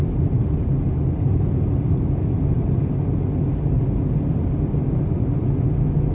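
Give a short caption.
Car being driven on a city street.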